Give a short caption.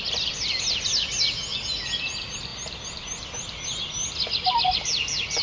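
Songbirds chirping and trilling, with many quick high chirps and fast trilled runs overlapping one another.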